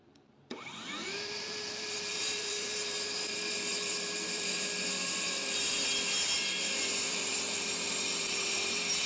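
Akaido 18-volt brushless cordless circular saw switched on about half a second in, its motor rising in pitch to full speed, then cutting steadily through a wooden board.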